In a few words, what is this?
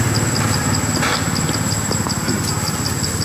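insect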